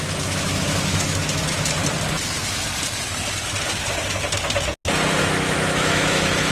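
Heavy diesel engine of a concrete mixer truck running steadily while wet concrete slides down the chute, a gritty rushing noise over the engine. The sound breaks off for an instant about five seconds in and resumes.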